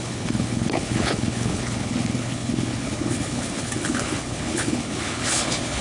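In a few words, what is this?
cat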